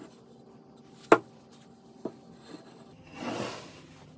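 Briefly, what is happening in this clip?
Sharp clicks and knocks of metal screw bar clamps being loosened and taken off a glued wooden table-leg joint, with wooden parts knocking on a wooden workbench.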